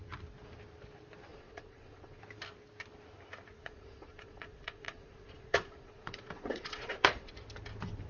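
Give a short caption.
Scattered small clicks and taps of hands handling an electrolytic capacitor and a circuit board.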